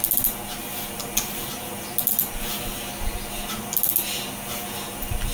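Computer mouse clicking in quick clusters of clicks, three times, over a steady low electrical hum.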